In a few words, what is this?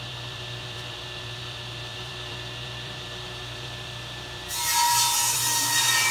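table saw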